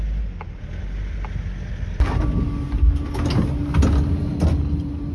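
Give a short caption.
Tram sliding doors operating.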